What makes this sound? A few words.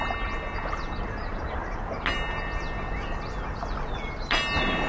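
struck metal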